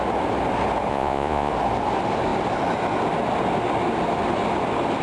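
Osaka Municipal Subway train entering an underground station platform at speed, its wheels on the rails making a loud, steady rumble as the cars run past.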